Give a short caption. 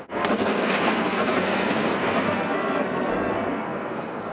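Dense, continuous crackling and banging from a street clash.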